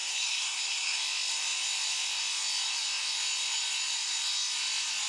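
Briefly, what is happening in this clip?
Table saw ripping a chipboard panel, a steady loud whine of the motor and blade mixed with the rasping noise of the cut.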